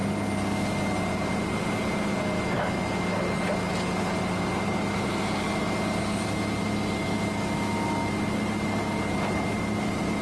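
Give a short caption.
Demolition excavator's diesel engine running steadily with a low hum and a steady high whine.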